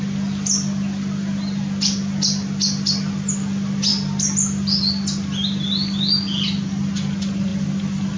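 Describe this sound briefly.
Olive-backed sunbird (kolibri ninja) giving rapid, high-pitched chirps and short twittering phrases, over a steady low hum.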